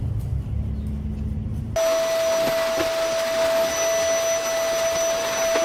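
A low engine rumble for about two seconds, then an abrupt cut to a vacuum cleaner running, a steady motor whine over a rushing hiss.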